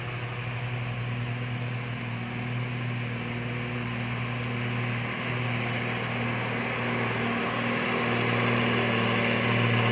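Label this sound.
truck engine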